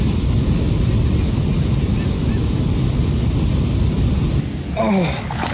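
Steady rushing noise of wind on the microphone over flowing water. About four and a half seconds in it gives way to close-up water splashing as a tarpon is held by the jaw in the current.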